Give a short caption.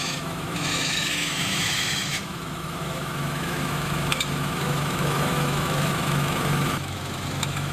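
Wood lathe running with a steady hum while a hand-held turning tool cuts the large spinning wooden pedestal blank, in passes of scraping noise.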